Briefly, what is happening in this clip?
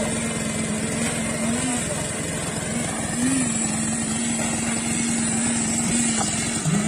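Small engine of a concrete needle vibrator running steadily, its pitch wavering slightly as the needle works in wet concrete.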